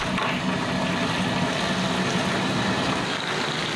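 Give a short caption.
Steady, continuous machine-like running noise with a low hum underneath.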